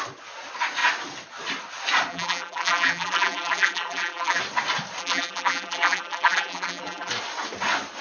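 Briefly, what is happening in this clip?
A cow being milked by hand.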